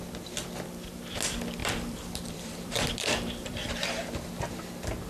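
Knife cutting a rabbit forequarter along either side of the backbone on a cutting board: about four short sharp knocks in two pairs as the blade goes through bone and strikes the board.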